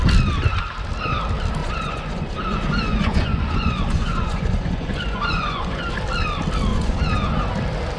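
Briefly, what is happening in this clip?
Rapid, repeated short high squeaks, each falling in pitch, from the moving bicycle, over the rumble of its tyres on brick paving.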